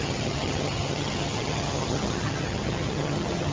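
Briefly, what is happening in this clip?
Large waterfall in full flow.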